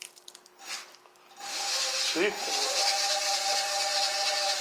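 E-bike conversion hub motor spinning the front wheel under the thumb throttle. After a few faint clicks, it starts about one and a half seconds in with a steady whine and hiss. This is the motor's first run after wiring, and it works.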